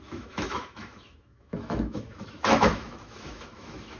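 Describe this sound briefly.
A cardboard shipping box being cut open and handled: irregular scraping and ripping of the tape, cardboard flaps flexing and knocking, and the plastic-bagged contents rustling.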